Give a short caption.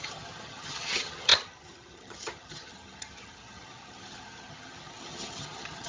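A rivet being forced by hand through a punched hole in nylon collar webbing: rubbing and scraping of the strap.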